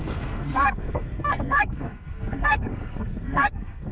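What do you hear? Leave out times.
A flock of geese honking.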